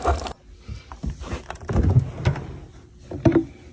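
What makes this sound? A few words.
coffee maker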